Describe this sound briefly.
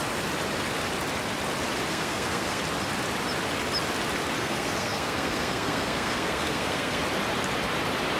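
Steady rushing of a mountain stream.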